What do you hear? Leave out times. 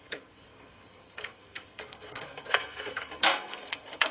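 Irregular clicks and rustles of power supply cables and plastic connectors being handled inside a metal PC case.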